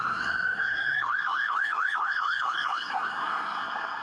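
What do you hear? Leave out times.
Police car siren. A wail rises in pitch.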